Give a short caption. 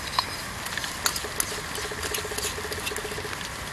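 Small metal clicks and taps as a folding gas stove burner is screwed onto a threaded gas canister.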